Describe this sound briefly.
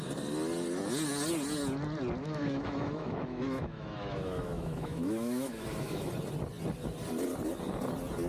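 KTM 300XC two-stroke single-cylinder dirt bike engine heard from on board, revving up and falling back again and again as the rider works the throttle and shifts through the gears.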